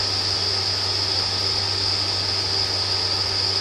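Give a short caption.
Steady high-pitched hiss and a low electrical hum.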